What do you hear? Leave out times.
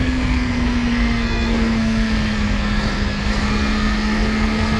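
Yamaha R6's inline-four engine heard from on board at speed.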